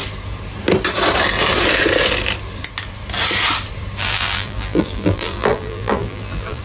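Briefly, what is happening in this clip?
Kitchen handling sounds: scattered clicks and knocks of containers and a cupboard.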